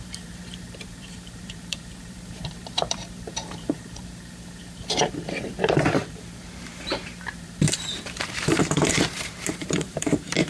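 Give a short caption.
Scattered clicks, taps and rustling from hands handling a small circuit board and hand tools on a wooden workbench.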